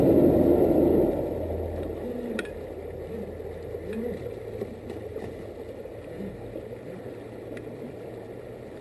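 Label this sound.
rapids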